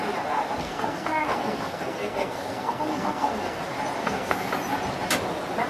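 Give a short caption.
Toyohashi Railway tram running on street track, heard from the driver's cab: a steady rumble of wheels and nose-suspended traction motors. A single sharp click late on.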